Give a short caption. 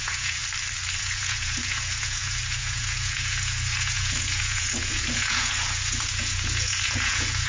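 Boerewors fried rice sizzling in a hot black pan while a wooden spatula tosses and scrapes it, with irregular scraping and knocking strokes throughout over a steady sizzle.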